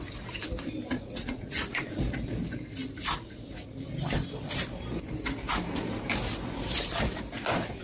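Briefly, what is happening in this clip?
Hands rubbing and scratching a white coating onto a paper-covered ball in a plastic bowl.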